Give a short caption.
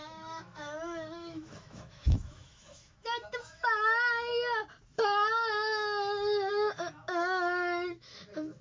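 A child singing several phrases of long held notes with a wavering pitch, in a small room.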